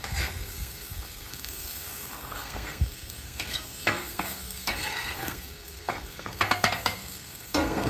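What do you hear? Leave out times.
Butter and oil sizzling on a hot steel flat-top griddle, with a metal spatula scraping over the steel again and again to spread them.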